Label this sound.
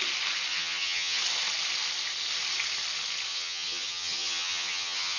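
frying fish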